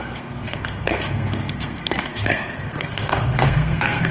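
Pickleball play: paddles striking the hard plastic ball and the ball bouncing on the court make sharp pops, about half a dozen at irregular intervals. The loudest comes right at the start.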